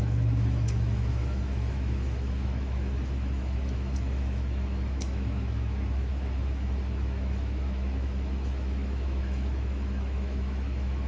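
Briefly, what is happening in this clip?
Steady low mechanical hum, with scattered sharp clicks of steel toenail nippers snipping into a thick, overgrown toenail.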